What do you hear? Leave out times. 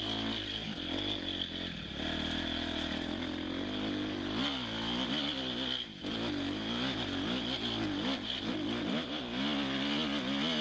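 Dirt bike engine revving up and falling back over and over as it is ridden along a rough forest single track, with short knocks and rattles from the bike going over the ground.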